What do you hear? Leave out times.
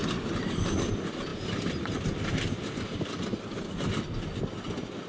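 Loaded peat wagons of a narrow-gauge Bord na Móna train rattling and clicking over the rail joints as the train draws away, the sound slowly fading.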